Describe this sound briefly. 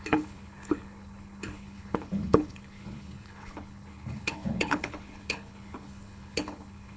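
Steel ladle stirring minced meat into frying masala in a pressure cooker pot, knocking and scraping against the metal, over a faint sizzle of oil.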